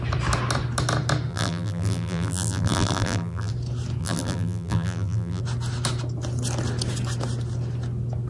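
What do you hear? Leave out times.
Carving knife slicing into a small wooden block with irregular short clicks and scrapes as the blade incises and V-cuts lines and little chips pop out.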